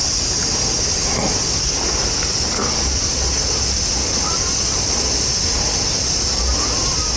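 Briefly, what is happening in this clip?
Steady, high-pitched chorus of insects chirring in the grass, with a couple of faint ticks.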